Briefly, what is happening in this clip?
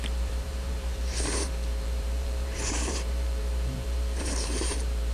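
A person slurping cup ramen noodles.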